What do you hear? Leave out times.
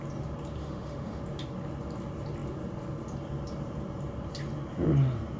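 Cat licking and chewing salmon from a ceramic bowl: small wet smacking and clicking sounds over a steady low hum.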